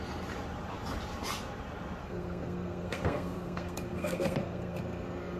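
A glass jar being handled and set down on a hard surface: a few light knocks and clinks, the loudest about four seconds in. A low steady hum starts a little over one and a half seconds in.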